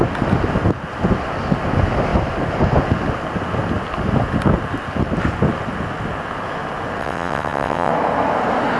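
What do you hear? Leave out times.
Strong gusty wind buffeting the microphone.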